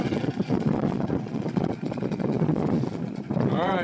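Onlookers' voices over an ATV engine running. Near the end a voice rises into a loud call or laugh.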